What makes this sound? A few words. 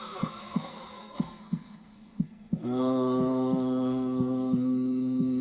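heartbeat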